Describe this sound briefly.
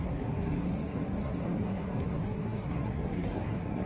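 Volvo B7RLE bus's rear-mounted six-cylinder diesel engine running, heard from inside the passenger cabin as a steady low drone with road noise.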